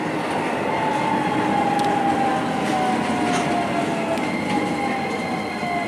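Keisei local electric train heard from inside the carriage, running and slowing for a station: a motor whine falling steadily in pitch as it brakes, over rolling noise with a few sharp clicks from the rails. A second, higher steady tone joins about four and a half seconds in.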